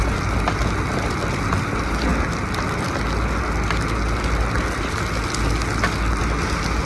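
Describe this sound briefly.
Wind rumbling on the microphone of a rider on a slow fixed-grip chairlift, with a steady hiss and a few faint, sharp ticks.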